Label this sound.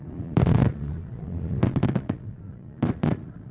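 fireworks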